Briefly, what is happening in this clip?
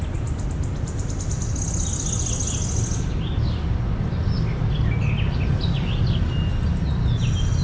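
Songbirds singing, with repeated high chirps and trills that step downward in pitch, over a steady low rumble.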